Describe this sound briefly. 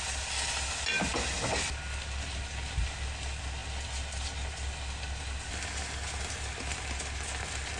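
Onion, mushrooms and rice sizzling in oil in a donabe clay pot and being stirred with a spatula. The sizzle comes and goes in spells, with a few knocks against the pot.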